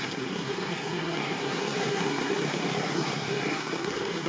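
A motor vehicle's engine running, a steady low rumble that swells about halfway through and then eases off, as a vehicle passing by would.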